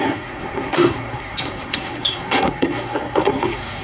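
Hard plastic game player boards clicking and knocking against each other and the box as they are handled and lifted out, with one sharp knock about a second in and smaller clicks after it.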